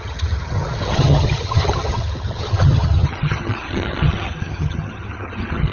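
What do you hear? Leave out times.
Sea waves washing onto a sandy shore, with wind on the microphone.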